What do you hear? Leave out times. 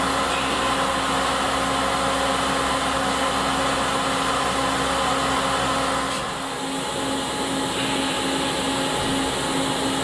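Citizen A20 VII Swiss-type CNC lathe running, its spindle turning and the thread-whirling attachment cutting a thread.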